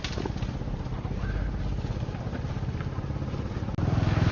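An engine running steadily, with a low, pulsing hum; it gets louder about four seconds in.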